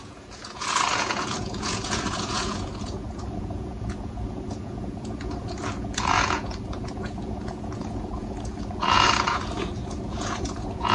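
Hand handling noise from tie-dye work: several short bursts of rustling and scrunching, with small clicks in between, over a low steady hum.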